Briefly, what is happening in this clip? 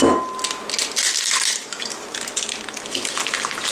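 Melted butter foaming and crackling in a saucepan, a dense sputter of fine pops in two long stretches that each start and stop abruptly. Between them comes one loud metallic clank that rings briefly.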